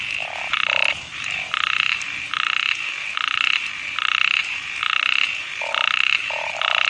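A small frog calling: short rattling croaks repeated steadily, about one and a half a second. A second frog calls behind it at a lower pitch and an uneven pace.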